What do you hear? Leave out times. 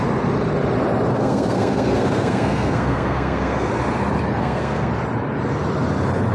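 Sur-Ron Light Bee X electric dirt bike's motor whine falling slowly in pitch as the bike slows to a stop, with tyre and wind noise. It gives way to passing road traffic.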